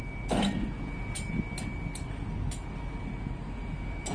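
Crawler crane's diesel engine running steadily under a lift, with a thin steady high whine and about six short clicks and knocks scattered through it.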